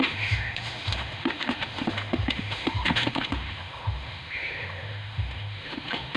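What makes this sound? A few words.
clicks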